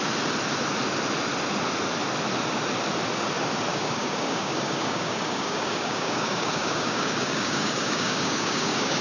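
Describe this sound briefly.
Small waterfall and rock-ledge cascades pouring into a pool: a steady, unbroken rush of falling water.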